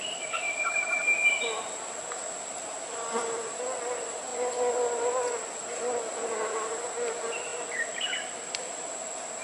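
A flying insect, a fly or bee, buzzing close by with a wavering pitch through the middle, over a steady high-pitched insect drone. A few short, high chirps come near the start and again near the end.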